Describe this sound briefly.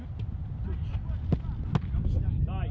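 Footballs being struck during a shooting drill.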